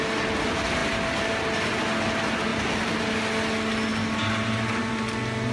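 Hydraulic horizontal paper baler and its chain feed conveyor running: steady machine noise with a hiss and a constant hum, a lower hum joining about four seconds in.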